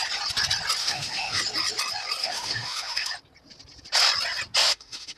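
Crackling rustle of branches and bramble stems being pushed through for about three seconds, then two short, louder rustles close by.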